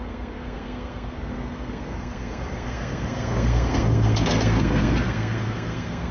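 Diesel engine of a Colas Rail track maintenance machine running as it moves off, with a steady low hum that swells to a loud peak past the middle and then fades.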